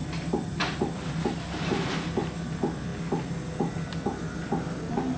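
Fetal heart monitor's Doppler speaker playing a baby's heartbeat: an even whooshing pulse a little over two beats a second, over a steady low hum. A couple of brief hisses come in about a half and two seconds in.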